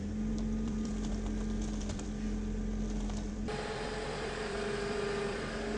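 Engine of the vehicle carrying a crated machine on its forks, running steadily as it moves the load slowly, with a low rumble and a steady hum. About three and a half seconds in, the sound turns brighter and a higher hum joins.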